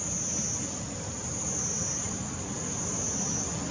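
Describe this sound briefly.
Steady outdoor background.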